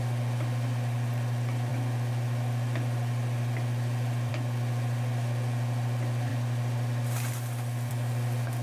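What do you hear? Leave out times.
A loud, steady low electrical hum runs throughout.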